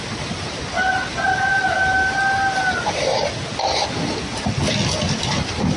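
A rooster crowing once: a short note, then one long held note lasting about two seconds. Scattered knocks and rustling follow, with a sharp knock about three and a half seconds in.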